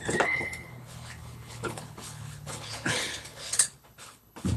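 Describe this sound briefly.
Scattered knocks, clicks and clatter of someone moving about a small kitchen off-camera.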